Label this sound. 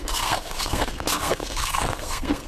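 ice chewing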